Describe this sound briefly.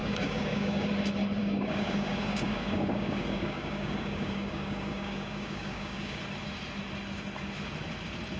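A train passing on the rails: a steady rumble of wheels with repeated clicks over the rail joints.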